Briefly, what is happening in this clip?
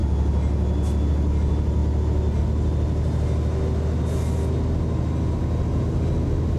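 EMD F59PH diesel locomotive's 12-cylinder 710 engine running steadily, a deep loud drone, with the rumble of the train rolling on the rails, heard from the cab.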